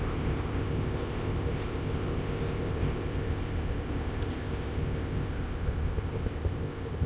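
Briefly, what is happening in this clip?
Moto Guzzi V7's air-cooled transverse V-twin running under way, with steady wind and road noise on the rider's microphone.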